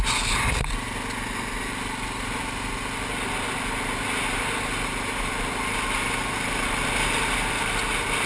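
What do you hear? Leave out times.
ATV engine running steadily under way on a gravel road, with a rough haze of tyre and wind noise.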